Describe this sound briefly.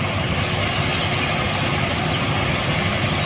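Diesel engine of a motor grader running steadily at a distance as it works a dirt road.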